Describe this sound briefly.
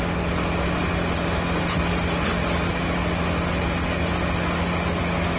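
A steady low mechanical hum that does not change.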